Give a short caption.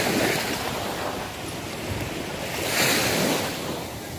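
Small sea waves washing up on a sandy beach, the surf noise swelling and fading several times, with wind buffeting the microphone.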